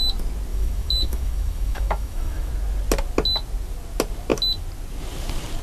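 Alde 3020 heating control panel's touchscreen beeping as its on-screen buttons are pressed: four short high beeps at uneven intervals, each confirming a touch, with a few faint clicks between them.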